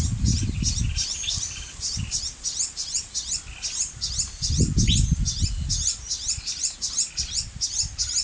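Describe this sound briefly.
Outdoor ambience of rapid, evenly repeated high-pitched chirping, with a few short downward-sliding bird calls.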